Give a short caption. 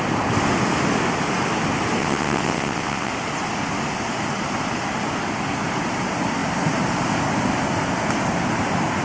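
Ocean surf breaking and washing against a rocky shoreline: a steady rush of water noise that swells and eases slowly.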